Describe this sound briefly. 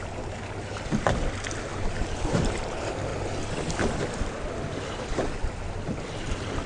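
Water slapping and lapping against the hull of a Bulls Bay 2200 bay boat, with scattered short knocks, wind on the microphone and a steady low hum underneath.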